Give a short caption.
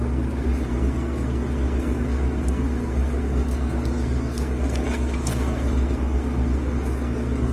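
Steady low hum with faint, scattered clicks and mouth noises of a person chewing food.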